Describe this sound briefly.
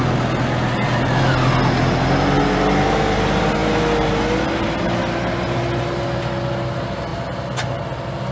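New Holland T6.165 tractor engine working under load as it pulls a cultivator through soil.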